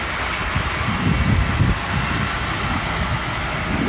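2016 International ProStar semi-truck's diesel engine idling steadily, with uneven low rumbling from about a second in.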